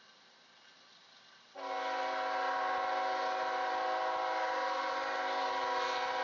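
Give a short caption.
Diesel freight locomotive's multi-chime air horn: the tail of one blast fading.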